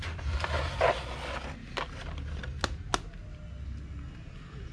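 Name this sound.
side stand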